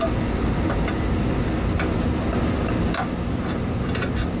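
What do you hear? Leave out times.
Metal hand tools, a pick and long pliers, clicking against the engine's oil cooler while working at its seal, over a steady low hum. A few sharp clicks come singly.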